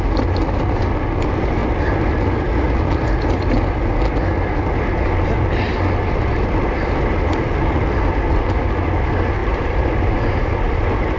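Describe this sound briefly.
Wind rushing over the microphone of a road bike ridden at speed, a steady low rumble, with the hum of the tyres on tarmac underneath.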